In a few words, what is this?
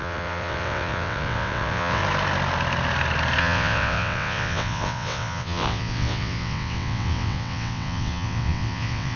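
paramotor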